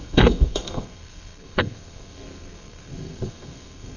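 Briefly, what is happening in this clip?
Plastic toy race car being crushed under red platform high heels: irregular sharp clicks and knocks of the plastic body giving under the pressing heels, with a few louder cracks among them.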